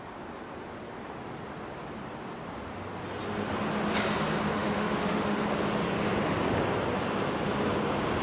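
New York City Subway train running on elevated track: a steady, moderate rumble at first, growing louder about three and a half seconds in as a train runs past at close range, with a steady motor hum and a brief high whine.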